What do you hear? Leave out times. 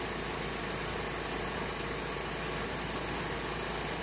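Steady, unbroken hiss of compressed air with a low motor hum: an air spray gun laying down base colour on a car bumper, with the blower of an inflatable paint booth running.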